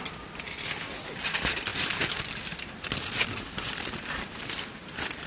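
Aluminium foil crinkling in irregular bursts as it is handled and folded around a fish on a wire grill rack.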